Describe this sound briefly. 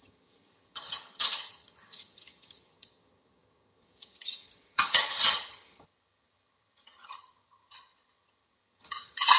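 Dishes and utensils clattering and clinking in several short bursts, over a faint steady hum.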